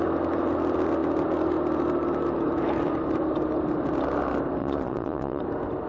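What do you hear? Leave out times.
Ride noise picked up by a bike-mounted camera: road and wind noise with a humming tone that slowly falls in pitch.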